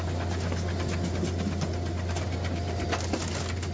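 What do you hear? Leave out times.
Japa 405 firewood processor splitting a round: wood cracking and splintering as the split pieces are forced through the wedge, over the steady low drone of the running machine.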